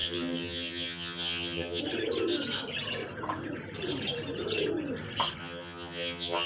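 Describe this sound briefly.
Flock of domestic pigeons cooing continuously, with many short high chirps and clicks scattered throughout.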